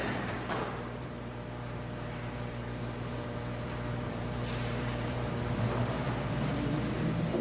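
Church organ holding sustained chords, gradually swelling louder, with the chord changing near the end. Two brief knocks sound in the first second.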